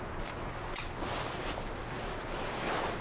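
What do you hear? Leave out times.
Kel-Tec CP33 .22 pistol being cleared of a stovepipe jam.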